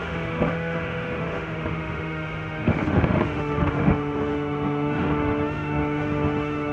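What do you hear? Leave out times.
Snowmobile engine running at a steady cruise, its pitch dipping and rising slightly with the throttle several times.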